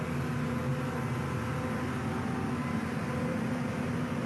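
Hydraulic excavator's diesel engine running steadily under load, with a constant low hum.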